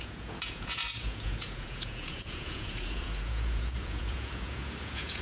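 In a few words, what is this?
bolts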